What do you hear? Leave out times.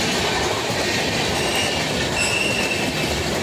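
Rajdhani Express coaches passing close by: a loud, steady rumble of steel wheels on the rails with clickety-clack over the rail joints and a few faint wheel squeals.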